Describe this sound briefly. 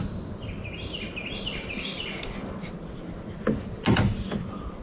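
Sharp clicks and knocks of DeWalt one-handed bar clamps being ratcheted tight onto wooden framing boards: a few separate clicks.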